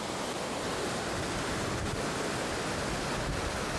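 Sea surf washing against a rocky shore, a steady rushing wash, with wind buffeting the microphone in a few soft low bumps.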